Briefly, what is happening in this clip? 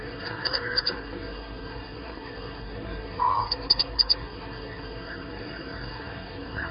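Night-time animal calls.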